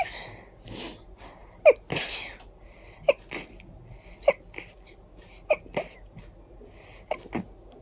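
A person's stifled sneezes in a long fit: about a dozen short, held-in sneezes, roughly one a second, some followed by a brief breathy puff. The sharpest comes about a quarter of the way in.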